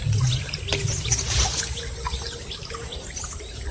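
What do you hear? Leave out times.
Rustling and brushing of grass and weeds with footsteps as someone walks along a rice-paddy bank, with scattered light clicks and faint bird chirps over a faint steady hum.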